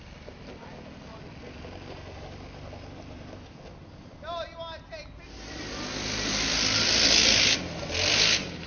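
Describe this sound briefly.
ATV (quad bike) engine running at a low idle.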